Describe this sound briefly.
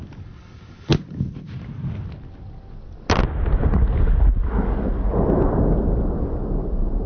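Explosive charges in paint buckets going off.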